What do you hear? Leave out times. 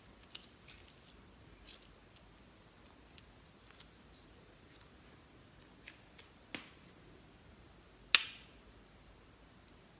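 Hands working slime and small plastic beads over a glass dish: scattered soft clicks, crackles and squelches.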